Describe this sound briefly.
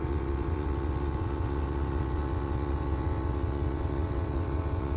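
MaxiTrac 300 LPM 12-volt portable air compressor running steadily under load as it inflates a truck tire, its pitch shifting a couple of times.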